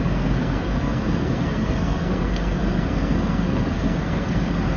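Steady background noise: a low hum under an even hiss, holding constant with no breaks.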